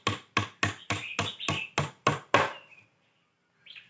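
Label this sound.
hammer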